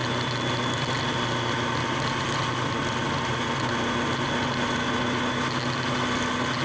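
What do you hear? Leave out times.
Motorcycle engine running steadily while riding at cruising speed, heard from the bike itself over a steady rushing hiss.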